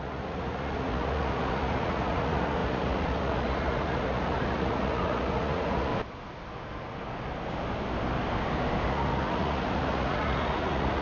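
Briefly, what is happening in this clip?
Indoor water park din: water rushing out of the tube slides and splashing into the pool, with a steady wash of distant voices echoing in a big hall.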